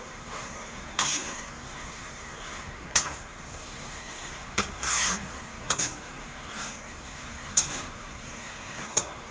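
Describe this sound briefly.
A metal spatula scrapes and clinks against a metal wok as rice noodles are stir-fried.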